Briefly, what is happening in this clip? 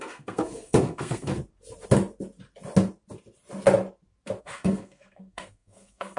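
Small cardboard box being batted, nosed and pushed about on a laminate floor by a cat.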